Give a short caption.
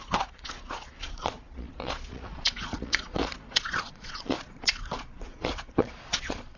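Close-miked biting and chewing of an ice cream bar with a crunchy coating of black sesame seeds.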